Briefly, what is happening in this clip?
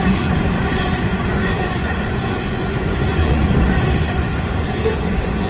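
Long coal train of hopper wagons rolling past close by: a continuous rumble of steel wheels on the rails with steady squealing tones from the wheels.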